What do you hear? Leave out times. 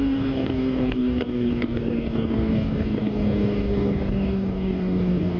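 Yamaha sport motorcycle's engine heard from on board.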